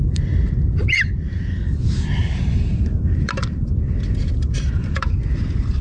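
Steady low wind noise buffeting the microphone, with a few faint clicks and a brief high chirp about half a second in.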